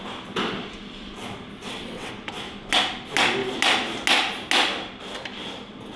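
Hammer blows: one knock about half a second in, then a run of five sharp strikes over about two seconds.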